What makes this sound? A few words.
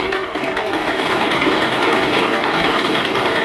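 sewing machine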